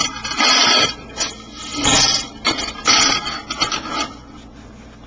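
Unpopped popcorn kernels rattling and sliding across an oiled steel pan as it is swirled, in a run of swishes about once a second that stops about four seconds in.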